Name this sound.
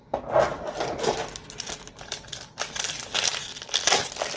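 foil wrapper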